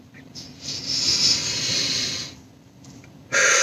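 A person taking a long deep breath lasting about two seconds, then a shorter, louder breath near the end.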